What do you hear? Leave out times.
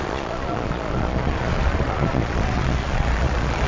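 Steady rush of whitewater as an inflatable raft runs a river rapid, with heavy wind buffeting the microphone.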